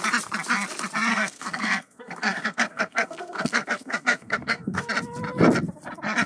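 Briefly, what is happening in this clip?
Domestic ducks quacking rapidly and continuously in an excited chatter.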